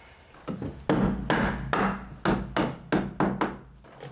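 Quick, sharp knocks on wood, about eight blows in under three seconds, as a wooden blocking piece is knocked into place between floor joists.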